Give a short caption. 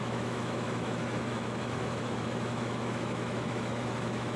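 Pool heat pump running with the pool's filter pump: a steady hum with a low, even drone under the fan's airy noise.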